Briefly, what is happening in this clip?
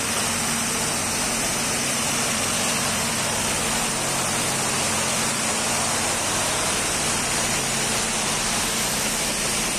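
Freight train rolling past: a steady heavy rumble of boxcars and hoppers on the rails.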